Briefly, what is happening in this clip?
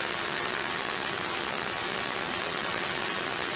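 Electric motor and propeller of a foam-board RC plane running steadily in flight, heard from an onboard camera: a held whine that wavers slightly in pitch, over a thick rush of wind on the microphone.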